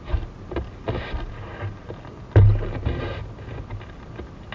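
Knocks and thumps on the camera's microphone as it is handled and moved, with one much louder, booming thump about two and a half seconds in.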